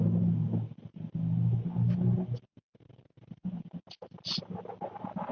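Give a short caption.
Muffled, unintelligible voices over the rumble of a car interior, coming in three stretches.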